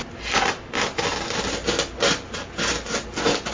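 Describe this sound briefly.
Packing tape being cut and pulled off a styrofoam shipping cooler.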